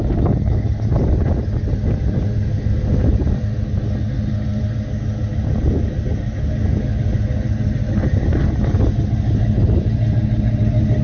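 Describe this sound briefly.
Performance crate engine of a 1979 Pontiac Firebird Trans Am idling steadily, with a low even hum.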